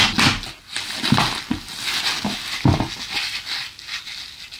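Plastic shrink-wrap film being pulled off a cardboard game box and crumpled in the hands: crinkling, with a few sharp crackles and snaps in the first three seconds.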